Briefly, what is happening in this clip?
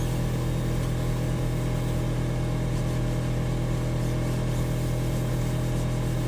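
Steady low machine hum: a drone of several fixed low tones that does not change.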